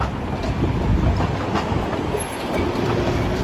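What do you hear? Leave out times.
Hiroshima Electric Railway 800-series streetcar rolling through a curved street-track junction, its wheels clicking over the rail joints and points and squealing thinly on the curve. Road traffic rumbles past at the same time.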